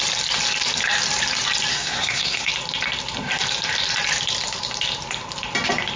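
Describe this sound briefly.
Cumin seeds sizzling and crackling in hot oil as they are stirred with a spatula and fry until browned.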